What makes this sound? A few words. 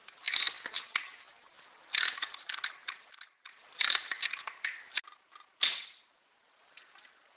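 clicks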